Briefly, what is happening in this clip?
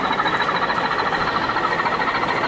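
OO gauge model diesel locomotive hauling a goods train along the track: a steady running noise with a thin high whine that slowly rises in pitch.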